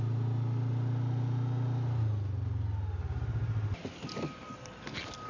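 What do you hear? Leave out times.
Engine of a side-by-side UTV running steadily as it drives across the sand.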